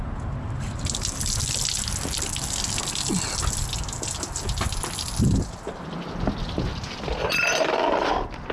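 Coolant and flush water gushing out of an LT1 V8 engine block's knock sensor port and splashing on the ground, as the block is drained for a cooling-system flush. There is a thump about five seconds in and another louder noise near the end.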